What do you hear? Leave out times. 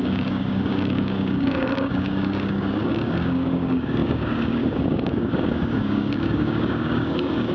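Personal watercraft (jet ski) engine running at cruising speed, its pitch dipping and climbing again as the throttle eases and opens. Water rushes and splashes against the hull underneath.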